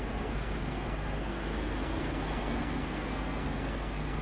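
A steady low mechanical rumble with a faint hum.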